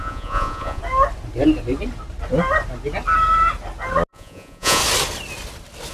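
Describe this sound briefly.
Chickens clucking in short, repeated calls, mixed with voices.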